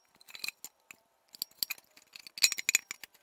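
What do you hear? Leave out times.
Hand tools working on metal engine parts.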